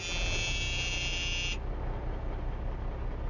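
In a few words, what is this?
truck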